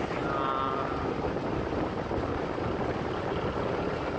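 Wind buffeting the microphone on a moving motorcycle, with the motorcycle's running and road noise underneath. A short high tone sounds about half a second in.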